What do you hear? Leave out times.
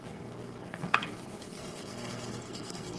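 Wooden pepper mill grinding black pepper over a bowl of raw chicken.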